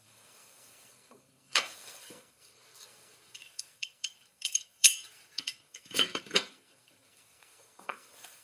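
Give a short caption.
Irregular metal clinks, knocks and scrapes from handling a Bosch router and its base against an aluminium router-table insert plate, some clinks ringing briefly.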